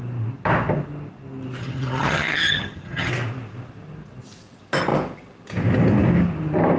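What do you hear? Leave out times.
Eating by hand from a steel plate: flaky Kerala parotta being torn and pressed into beef fry, with fingers and food rubbing and knocking on the plate.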